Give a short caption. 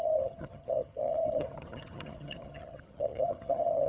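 Spotted dove cooing.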